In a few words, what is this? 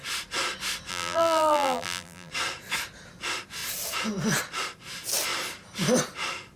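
breathing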